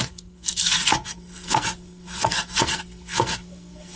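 Kitchen knife slicing a sweet onion on a wooden cutting board: about six strokes, each a short swish through the onion ending in a sharp knock of the blade on the board.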